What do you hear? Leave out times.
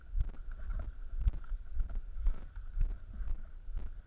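Wind buffeting a head-mounted camera's microphone as a paintball player walks, with irregular knocks and clicks from footsteps and gear.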